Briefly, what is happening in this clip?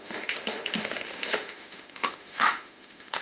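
Hollow plastic ball-pit balls clicking and clattering irregularly against each other and the hardwood floor as a fox terrier puppy paws and noses through them.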